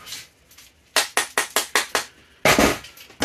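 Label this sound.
pin tapping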